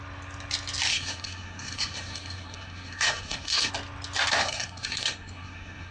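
Foil wrapper of a Bowman Chrome trading-card pack crinkling and tearing open in a run of short, crisp rustles, loudest between about three and five seconds in.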